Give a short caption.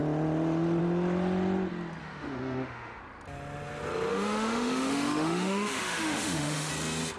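Performance cars accelerating hard away one after another, among them a Renaultsport Clio and a Lotus Esprit. Each engine note climbs steadily in pitch and drops back at every upshift, about half a dozen times in all.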